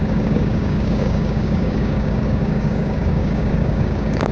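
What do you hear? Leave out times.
Steady engine hum and low rumble of a vehicle in slow traffic, heard from inside its cabin, with a constant low drone.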